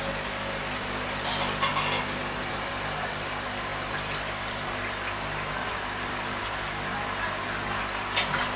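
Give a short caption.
Water sloshing and splashing as a hand moves through a shallow tub of fish, over the bubbling of aeration and a steady low hum, with a few sharper splashes along the way.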